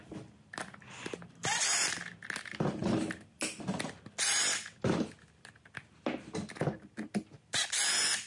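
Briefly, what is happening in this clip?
Milwaukee cordless driver running in three short bursts, backing screws out of a motorcycle ABS pump's aluminium housing, with small clicks of handling between the bursts.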